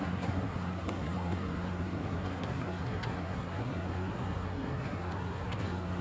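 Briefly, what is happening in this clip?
Light, irregular clicks of wooden chess pieces set down on the board and of a chess clock being pressed during a blitz game, over a steady low hum and rumble of room noise.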